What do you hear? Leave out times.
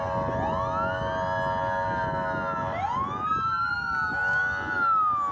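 Police car sirens wailing.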